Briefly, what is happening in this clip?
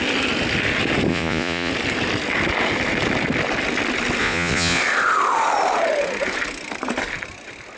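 Mountain bike riding fast down a gravel trail: tyres crunching over gravel, the bike rattling over bumps and wind buffeting the microphone.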